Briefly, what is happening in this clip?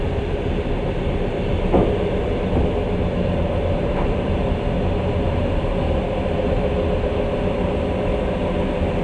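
A long-distance passenger train running, heard from inside the carriage: a steady rumble of wheels on rails.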